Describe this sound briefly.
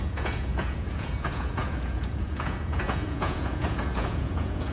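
Freight cars of a Norfolk Southern train rolling past close by: a steady low rumble with a run of sharp clicks as the wheels pass over the rail joints.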